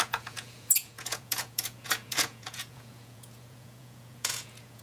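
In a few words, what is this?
screwdriver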